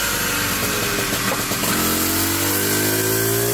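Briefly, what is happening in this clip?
Tuned two-stroke scooter engine with a Unisex exhaust making a full-throttle dyno power run.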